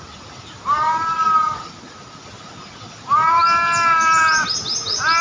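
Orange tabby cat meowing three times: a short meow about half a second in, a longer drawn-out one past the middle, and a third starting near the end. A rapid series of short high chirps runs alongside the last two meows.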